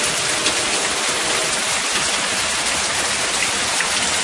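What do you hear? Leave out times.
Soft, steady rain pattering on a zinc metal roof: a dense, even patter of drops that does not let up.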